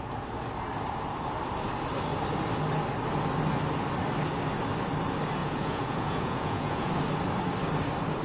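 Steady running noise of a Singapore MRT train heard from inside the carriage. It grows a little louder about two and a half seconds in, with a low hum underneath.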